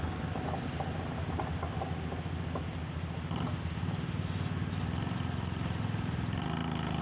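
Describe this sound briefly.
Vehicle engines running nearby in a race-track pit area, with a steady low engine note throughout.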